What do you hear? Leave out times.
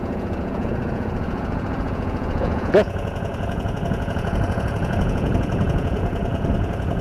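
Small boat engine running steadily at low speed.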